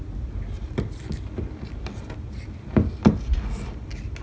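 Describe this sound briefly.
A tortoise's claws clicking and scraping on a hard floor as it walks, a few scattered sharp ticks over faint room tone.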